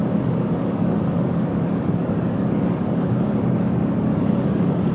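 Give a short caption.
BMW E92 M3's V8, fitted with a Fabspeed resonated X-pipe, high-flow catalytic converters and an Agency Power exhaust, droning steadily at highway cruise, heard from inside the closed cabin.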